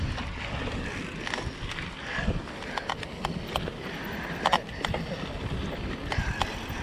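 Mountain bike rolling along a dry dirt trail, with wind buffeting the microphone at first and easing after about a second. Scattered sharp clicks and rattles from the bike over bumps follow, the loudest about halfway through.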